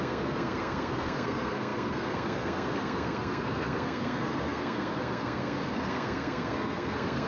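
Steady rushing of river water, an even, unbroken wash of noise with no other events.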